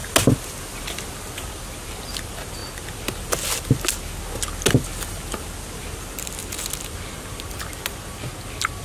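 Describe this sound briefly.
Knife chopping and cutting into the fibrous heart of a palm trunk: a series of sharp, irregularly spaced chops and cracks.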